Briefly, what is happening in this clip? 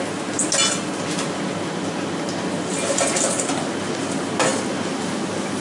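Stainless steel bowl clanking and rattling as battered fish is tossed in it and set down.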